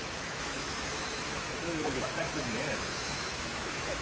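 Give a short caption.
A steady rushing noise, like running water.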